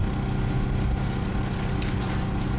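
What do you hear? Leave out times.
Steady engine-like hum with several tones, with scattered short pops and crackles on top: bacon grease sizzling in a metal tray under sunlight focused by a Fresnel lens.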